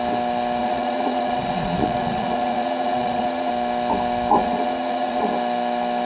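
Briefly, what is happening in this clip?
Steady electrical hum made of several held tones, broken by a few short knocks.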